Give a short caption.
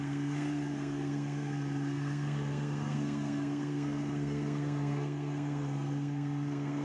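Lifted mud truck's engine running hard at steady revs while churning through a mud pit, its pitch holding nearly constant.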